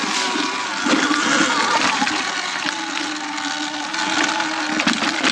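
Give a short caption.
Sur Ron X electric dirt bike on the move: the motor's whine drifting in pitch with speed over a steady rush of noise, with a few sharp knocks from the bike.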